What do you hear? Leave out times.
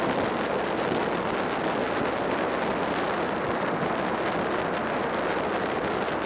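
Steady wind rushing over the microphone of a Suzuki SV650 motorcycle riding at an even speed, with the bike's V-twin engine running underneath.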